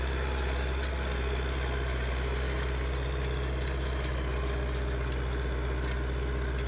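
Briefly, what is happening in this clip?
Turbocharged Ursus C-360 tractor's four-cylinder diesel engine running steadily under load while it pulls a 3.4 m cultivator through freshly ploughed soil.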